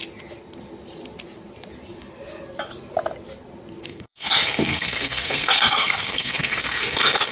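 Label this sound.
tap water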